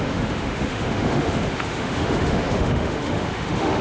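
Wind buffeting the microphone, a loud low rumble that rises and falls, with breaking surf behind it.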